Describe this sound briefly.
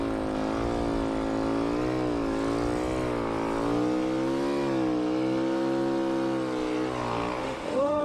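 Snow bike's motorcycle engine running under throttle, its pitch rising and falling repeatedly.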